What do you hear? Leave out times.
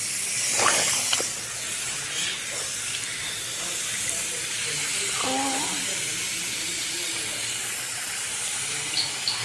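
Tap water running steadily into a bathroom wash basin, with scattered clicks and knocks of things being handled at the sink.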